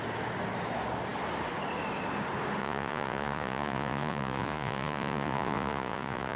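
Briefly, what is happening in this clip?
City road traffic: a steady rush of passing cars.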